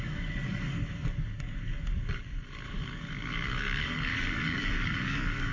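Motocross bike's four-stroke single-cylinder engine (KTM SX-F 250) racing under throttle. It eases off briefly about two seconds in, then pulls hard again at high revs.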